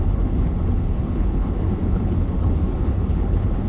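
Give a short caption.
Steady in-cabin road and wind noise of a car cruising at about 60 mph on a wet highway, a deep even rumble with no change in speed.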